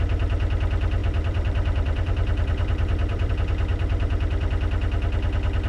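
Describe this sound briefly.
Narrowboat's diesel engine running with a steady pulsing throb.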